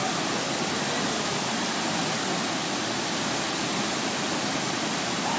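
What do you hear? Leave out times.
Large waterfall making a steady rushing noise.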